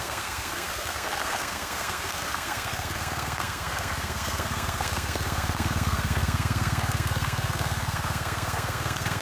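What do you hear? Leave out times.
Steady rushing of water circulating in a whirlpool vortex.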